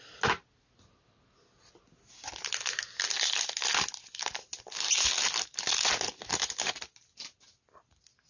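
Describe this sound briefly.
A Magic.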